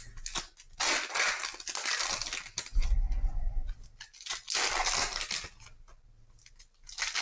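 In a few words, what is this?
card pack wrapper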